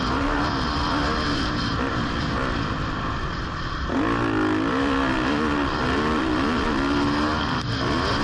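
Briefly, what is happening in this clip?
2022 GasGas MC250F four-stroke single-cylinder motocross engine revving hard under riding load, its pitch rising and falling over and over as the bike is ridden and shifted around the track.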